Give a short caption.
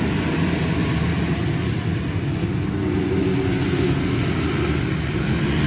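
450-class motocross bike engines running hard, loud and continuous, with the pitch rising and falling as the bikes rev.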